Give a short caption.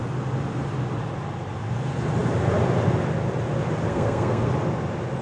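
Dodge Ram Power Wagon pickup's 5.7-litre Hemi V8 running under load as the truck crawls up a slickrock ledge.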